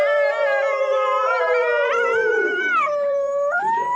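A man and children howling together like coyotes: several long, wavering held calls that slide slowly downward, then one voice jumps up and holds a higher note near the end.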